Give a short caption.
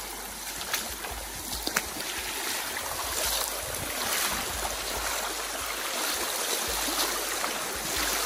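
Steady rush of stream water, with low wind rumble on the microphone coming and going.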